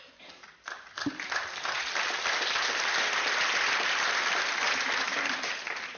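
Audience applauding, swelling about a second in and dying away near the end, with a couple of sharp knocks about a second in.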